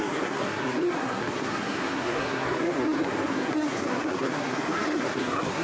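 River water running over rocks and stones in a steady rush, with faint voices in the background.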